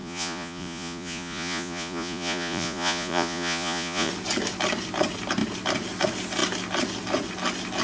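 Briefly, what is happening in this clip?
Boxed yellow cake batter being stirred by hand in a bowl.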